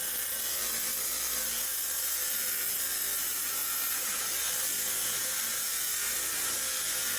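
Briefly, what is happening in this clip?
Electric bench buffer running, with the steel blade of a railroad-spike froe pressed against its spinning cloth buffing wheel to polish it toward a mirror finish: a steady hiss over the motor's low hum.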